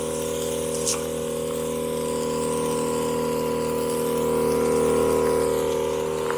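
The 12-volt electric pump of a battery-powered backpack sprayer runs steadily at about 12 volts while spraying water. It gives an even, steady hum.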